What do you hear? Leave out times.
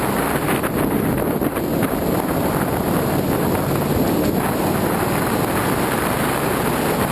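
Wind noise rushing over the microphone, with a Ducati Multistrada's V-twin engine running underneath at low speed. The noise is steady and loud.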